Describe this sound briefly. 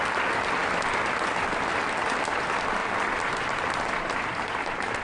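Audience applauding.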